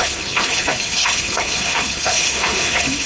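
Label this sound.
clock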